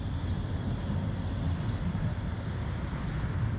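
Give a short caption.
Tram rolling past close by.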